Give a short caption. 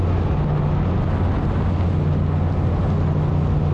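Twin engines of a Hysucat catamaran RIB running steadily at high speed, a constant low drone, with wind buffeting the microphone.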